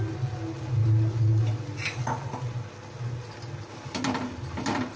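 Wooden spatula scraping and knocking against a nonstick kadhai while stirring thick wheat-flour halwa in ghee. There is a low steady hum at first, and the scrapes and clicks come from about two seconds in, loudest near the end.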